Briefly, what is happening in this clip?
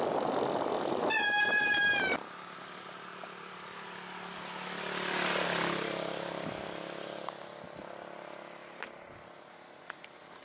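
Wind rushing on the microphone of a moving bicycle camera.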